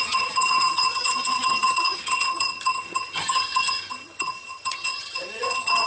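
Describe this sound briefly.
Goats and their kids bleating now and then amid short knocks and shuffling.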